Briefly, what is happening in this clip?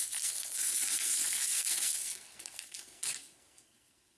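Plastic bubble-wrap packaging and a cardboard box being handled: crinkling and rustling as the box is opened and its contents unwrapped by hand.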